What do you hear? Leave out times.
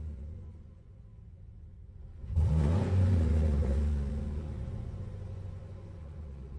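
A GMC Sierra 1500's 6.2L V8 is heard through an MPI Bullnoze stainless cat-back exhaust. It comes in with a short flare that settles to a steady idle.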